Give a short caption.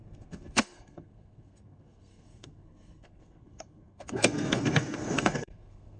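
Plastic parts of a Nama J2 cold press juicer being fitted together. A sharp click sounds as the lid is pressed onto the hopper.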